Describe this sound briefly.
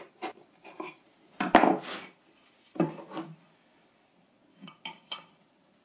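Bevel-edge chisel scraping waste from the bottom of a bridle-joint slot in wood, a few short scrapes.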